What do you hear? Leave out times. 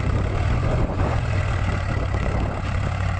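Swaraj 735 XT tractor's three-cylinder diesel engine running steadily.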